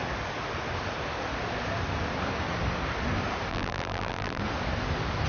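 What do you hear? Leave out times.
Rushing mountain stream: a steady hiss of water over rocks, with an uneven low rumble underneath.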